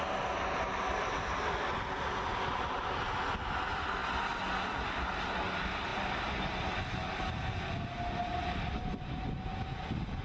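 South Western Railway class 444 Desiro electric multiple unit running past and away, a steady rumble of wheels on the rails. A whine rising slightly in pitch comes in about seven and a half seconds in.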